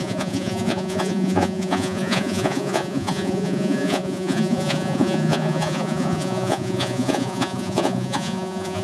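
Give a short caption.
Noodles and vegetables being stir-fried on a wide, shallow metal pan. A metal spatula scrapes and clacks against the pan over and over, over a steady sizzle.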